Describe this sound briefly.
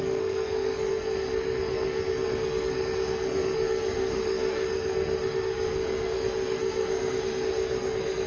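Motors and propellers of a 7-inch FPV quadcopter running at a steady cruising pitch, a constant whine over a hiss of air noise, recorded close on the quad's onboard GoPro Session.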